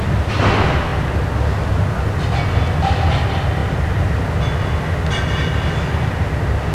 Berlin, C/O Photogallery, courtyard - ambience of the courtyard
Berlin, Germany, 15 August, 12:12